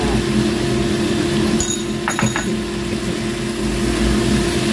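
Wooden spatula stirring and tossing water spinach in a frying pan, with a few sharp knocks of the spatula against the pan a little after one and a half seconds in, over a steady low hum.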